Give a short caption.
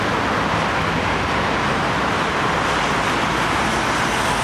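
City street traffic: a steady wash of passing cars and other motor vehicles.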